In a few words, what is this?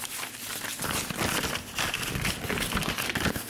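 paper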